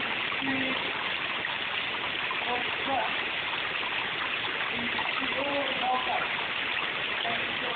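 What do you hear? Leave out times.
A faint, steady rushing background noise with scattered faint, indistinct voices.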